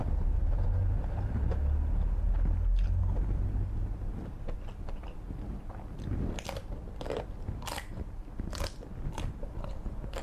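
Close-miked chewing of shell-on prawns, with a run of sharp crunches of the shells in the second half.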